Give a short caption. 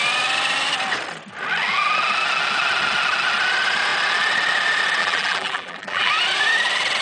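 Radio-controlled model race car's motor running at speed, heard close up from the car itself, its high pitch rising and falling with the throttle.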